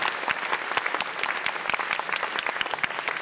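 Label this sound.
applause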